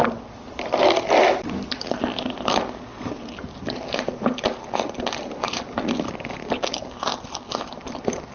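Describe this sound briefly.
Close-miked eating of soft, chocolate-coated Korean snack cakes.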